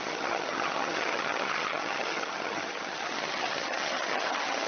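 Steady, even rushing noise of wind and sea, with no clear rhythm.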